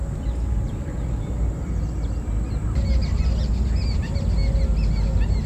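Small birds chirping: a busy run of short, quick, high calls begins about two and a half seconds in, over steady low background noise.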